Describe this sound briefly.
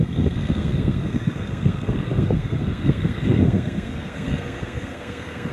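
Kubota M6040SU tractor's diesel engine running steadily as it cultivates a flooded rice paddy, growing somewhat louder as it draws closer, with uneven wind rumble on the microphone.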